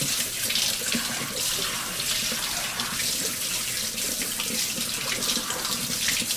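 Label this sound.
water sprayer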